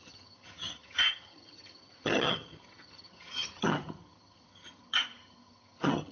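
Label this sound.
bricks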